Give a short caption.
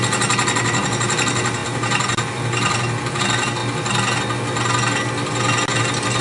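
A South Bend 10K lathe running with a milling attachment, its chuck-held cutter milling an aluminium bar in light cuts. It makes a steady machining sound with a fast rattle.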